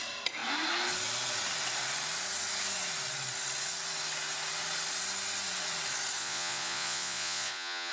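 Hammer union grinder's powered thread-cleaning brush scrubbing the inside threads of a number 4 union nut, with the attached dust vacuum running. After a couple of clicks the motor spins up about half a second in; a harsh scrubbing noise with a steady hum and a low tone rising and falling about once a second, until the scrubbing stops about seven and a half seconds in and the hum winds down.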